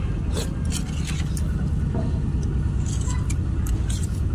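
Metal spoons clinking and scraping against a metal serving tray during a shared meal, in a scatter of short irregular clicks. A steady low rumble runs underneath.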